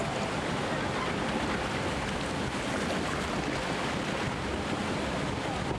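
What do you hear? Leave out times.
Water rushing and churning in a log flume's trough as the ride boat floats along, a steady, unbroken noise with wind buffeting the microphone.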